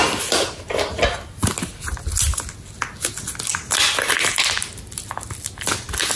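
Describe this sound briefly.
Hands tearing and crumbling soft clay and handling small plastic containers over a tray of slime topped with glitter and sequins: crinkly crackling and tearing with scattered sharp clicks.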